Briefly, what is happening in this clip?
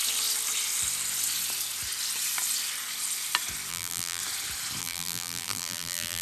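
Papadam frying in hot oil in a metal wok, a steady sizzle.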